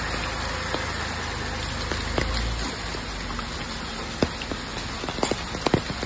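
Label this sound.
car engine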